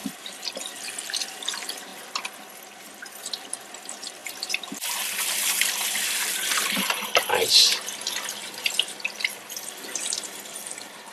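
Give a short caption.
Kitchen faucet running hot water through its spray aerator over a strip of film held in gloved hands, with splashing and dripping into the sink; the film is getting its final rinse to clear off the black remjet backing.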